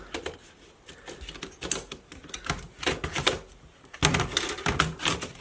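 Scattered small plastic clicks and knocks from a Dell Inspiron Mini 10 netbook's motherboard being pried and worked loose from its plastic chassis, with a louder, busier run of clicks about three and a half seconds in.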